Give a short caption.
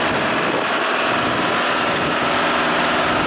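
Off-road trial vehicle engines running hard under load as the trucks churn through deep mud, the engine note steady with a few shifts in pitch.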